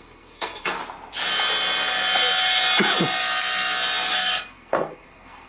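A loud, steady whirring hiss with several whining tones, lasting about three seconds, with a few clicks before it and a single knock about five seconds in.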